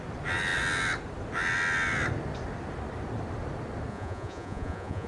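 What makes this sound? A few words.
bird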